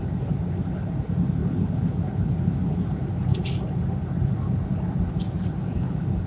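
Isuzu Erga city bus (PJ-LV234L1) running, its diesel engine and drivetrain giving a steady low rumble, with two brief hisses, one midway and one near the end.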